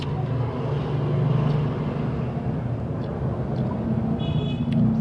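A steady low motor hum, with a few light clicks as green onion stalks and lettuce are snapped and handled, and a brief high chirp near the end.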